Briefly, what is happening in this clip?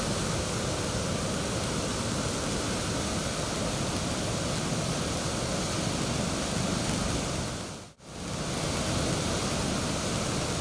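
Floodwater rushing out through the open gates of Darna dam: a steady, heavy rush of churning water.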